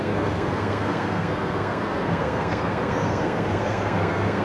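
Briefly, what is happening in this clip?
Steady harbour ambience: a continuous low engine drone under an even rushing noise, with faint high chirps of small birds now and then.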